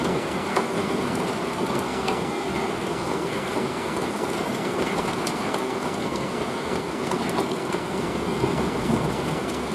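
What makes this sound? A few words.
hail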